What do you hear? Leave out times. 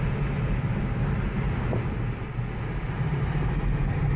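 A 2017 Ford Mustang's engine and road noise heard from inside the cabin.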